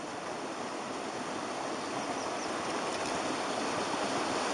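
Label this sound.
stream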